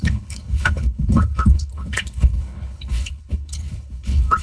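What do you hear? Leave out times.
Irregular small clicks and taps of plastic drain fittings being handled and fitted: hands working the slip nut and tailpiece of a white plastic sink drain trap.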